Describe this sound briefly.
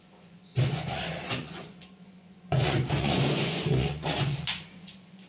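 Handling noise.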